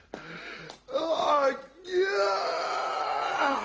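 A person's voice making long, drawn-out wordless wails or moans. A short wavering one comes about a second in, then a longer held one follows.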